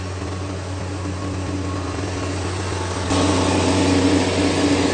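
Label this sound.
tractor engine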